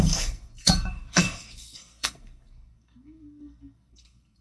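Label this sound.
tableware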